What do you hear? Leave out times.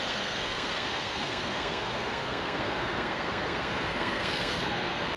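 Ocean surf breaking and washing up a sandy beach: a steady rushing of waves.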